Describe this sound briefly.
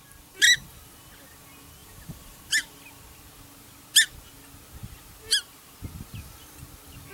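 Paradise shelducks calling.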